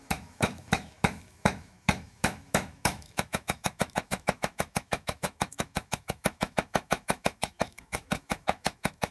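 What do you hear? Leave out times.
Black peppercorns pounded with a wooden pestle in a mortar.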